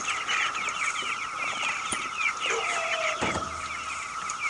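A flock of young pastured chickens peeping and chirping steadily inside a chicken tractor, with one wooden knock about three and a half seconds in as the plywood lid is set down.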